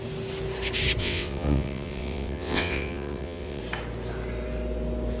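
Refrigerator door being opened and a plastic water bottle pulled from the door shelf: a few sharp clicks and a short rustle over a steady low hum.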